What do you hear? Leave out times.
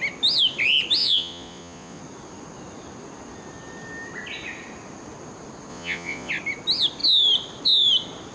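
A bird calling in three bursts of rapid, repeated down-slurred whistled notes.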